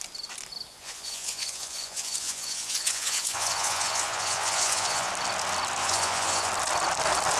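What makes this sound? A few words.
insect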